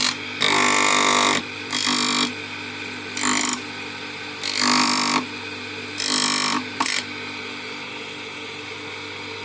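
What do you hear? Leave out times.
Electric motor spinning a sanding disc.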